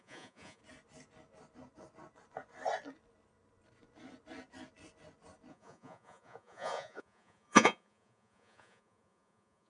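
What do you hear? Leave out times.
A knife sawing through a soft white loaf on a wooden cutting board.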